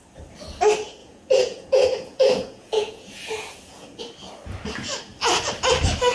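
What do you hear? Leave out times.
Babies babbling and giving laughing squeals.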